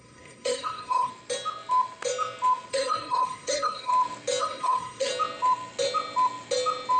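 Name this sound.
cuckoo clock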